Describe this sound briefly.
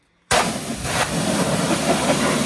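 Pressure washer jet spraying water onto the metal side panels and pulleys of a combine harvester.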